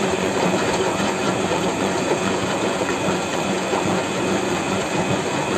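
Samsung WF0800NCE washing machine's motor turning the drum during a drum-clean cycle: a steady mechanical whir with a low hum.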